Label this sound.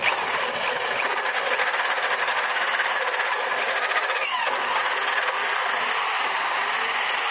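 cordless drill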